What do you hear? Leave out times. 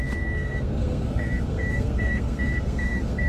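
A vehicle's warning beeper sounding a single high tone, first in a few long beeps.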